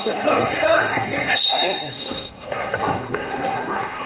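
Voices of spectators and players around a basketball game, with a basketball bouncing on the concrete court and a brief high-pitched tone a little before the middle.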